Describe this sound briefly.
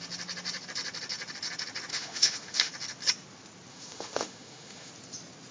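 Obsidian being worked with a copper bopper.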